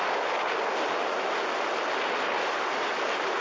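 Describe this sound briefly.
Speedboat running at speed across open water: a loud, steady rush of wind, water and engine noise blended together, unchanging throughout.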